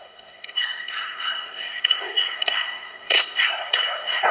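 Hunting dogs baying on a wild boar hunt: a run of yelping, overlapping calls starting about half a second in. A single sharp click about three seconds in is the loudest sound.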